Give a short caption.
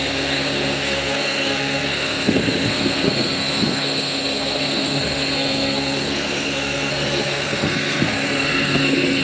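Align T-Rex 550E electric RC helicopter's Align 600MX brushless motor and rotor head spooling up from rest.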